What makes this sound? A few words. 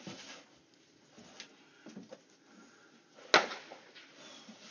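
rifle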